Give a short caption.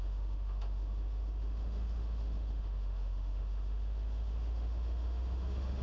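Tow truck's engine running steadily, its low note shifting a couple of times.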